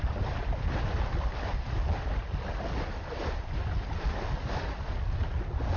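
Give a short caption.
Wind and sea noise: a steady rush of waves with a heavy low rumble of wind buffeting the microphone, swelling and easing in irregular surges. It starts and cuts off abruptly.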